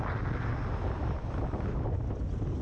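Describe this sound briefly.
Loud wind buffeting on the microphone while riding fast downhill, with the hiss and scrape of edges carving the snow underneath.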